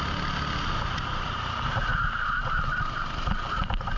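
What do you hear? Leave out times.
A 14 hp rental kart engine running steadily at racing speed, heard from on board.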